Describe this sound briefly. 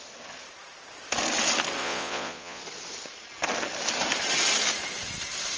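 Mountain bike tyres crunching and skidding over dry fallen leaves and dirt as riders pass close by, in two loud crackling spells.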